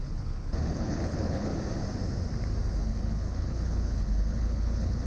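Wind buffeting the microphone with a heavy low rumble, over a steady engine hum from a bus in the terminal yard. A high hiss comes in about half a second in.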